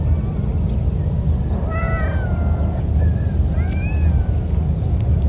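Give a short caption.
Several cats meowing now and then in short, rising-and-falling calls, over a low steady rumble.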